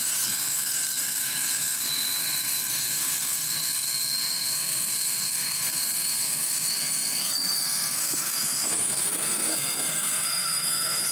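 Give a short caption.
Learjet 25's number 1 engine, a General Electric CJ610 turbojet, running on the ground with a steady high-pitched turbine whine over a jet rush.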